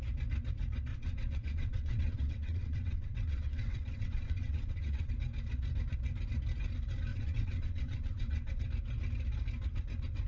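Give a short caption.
Motorboat engine running steadily and smoothly at speed, a loud, even low rumble, with water churning in the wake behind the stern.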